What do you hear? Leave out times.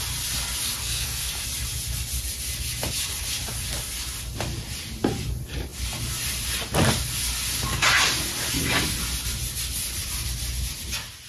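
Red Scotch-Brite pad scrubbing liquid metal prep into a galvanized sheet-metal cowl panel: a steady scratchy rubbing.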